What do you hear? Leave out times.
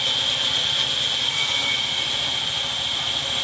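Large band saw running with a steady high whine while it rips rain tree wood into small boards, its cutting noise rising and falling with each pass of the plank.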